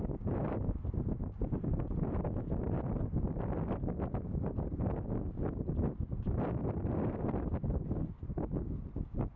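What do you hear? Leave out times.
Wind buffeting the phone's microphone: a continuous low rumble that flutters and gusts.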